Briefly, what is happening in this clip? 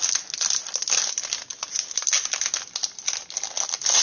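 Foil wrapper of a hockey card pack crinkling in the hands: a dense run of sharp crinkles with no pause.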